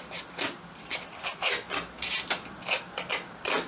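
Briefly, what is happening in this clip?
Crepe-paper petals being curled by drawing them over a scissor blade.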